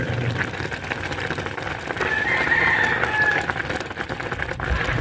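Pot of vinegar-based fish stew boiling uncovered on a gas stove, a steady bubbling hiss. A rooster crows in the background for about a second midway.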